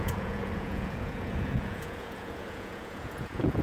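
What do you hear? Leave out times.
Steady background noise with a faint low hum, with no clear event standing out.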